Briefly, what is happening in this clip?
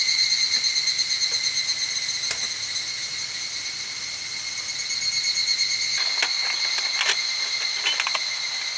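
A steady, high, finely pulsing chorus of insects, likely crickets, shrilling through the forest.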